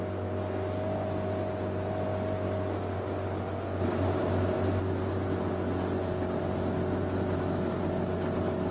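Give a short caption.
Outboard motor of a following motor launch running steadily, a hum with steady tones whose pitch drifts slightly.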